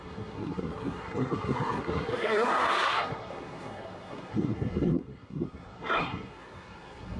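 Electric motorbike riding off down the street, its motor whining steadily, with a loud rush of noise as it passes about two seconds in. A brief high toot sounds near the end.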